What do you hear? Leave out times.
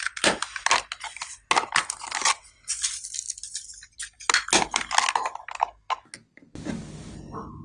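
Small plastic and tin cosmetic cases handled by hand: a dense run of sharp clicks, taps and crackles as the cases are opened and their contents shaken and scraped out onto a tray of slime.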